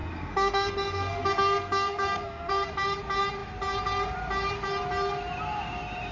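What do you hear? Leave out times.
Vehicle horns sounding almost without pause on one steady note, over the rumble of truck engines and passing traffic.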